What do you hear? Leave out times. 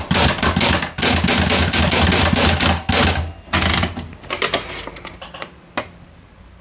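Imperial portable manual typewriter being typed on.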